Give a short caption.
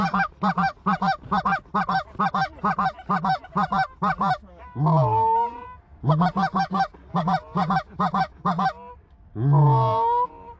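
Canada goose call blown by a hunter in the blind.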